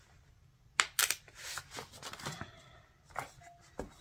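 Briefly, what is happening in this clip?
Scattered small clicks and crinkling of adhesive vinyl and its backing sheet being handled with a pointed metal weeding tool as vinyl spots are picked off and pressed onto a tumbler.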